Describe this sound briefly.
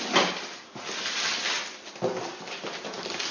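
Black plastic stretch wrap crinkling and rustling in irregular bursts as it is cut with scissors and peeled off a cardboard box.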